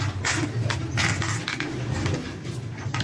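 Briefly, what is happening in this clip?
Congklak pieces clicking as they are dropped one at a time into the hollows of a plastic congklak board, in an irregular run of light clicks.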